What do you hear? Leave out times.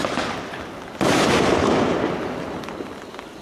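A Winda 'Party Bus' 42-shot consumer fireworks cake firing aerial shells.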